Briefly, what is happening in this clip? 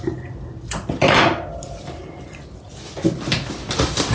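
Kraft paper and twine rustling and rubbing as twine is wrapped around a large paper-wrapped package.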